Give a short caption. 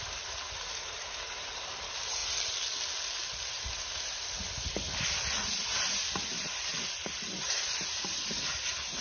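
Chopped tomatoes and green chillies sizzling in hot ghee in a clay cooking pot, stirred with a wooden spoon that clicks and scrapes against the pot many times.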